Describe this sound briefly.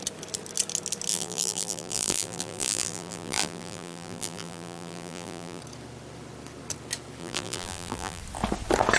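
Hands working hoses, clamps and metal fittings loose on a Mazda 2.3L MZR engine's intake manifold: irregular sharp clicks, clinks and light rattles.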